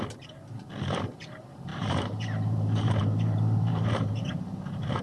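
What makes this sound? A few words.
truck engine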